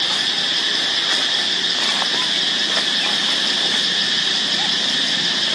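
Steady, high-pitched drone of an insect chorus that does not let up, with a few faint, brief chirps over it.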